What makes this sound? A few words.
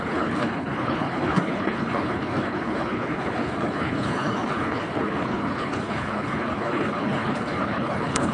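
traffic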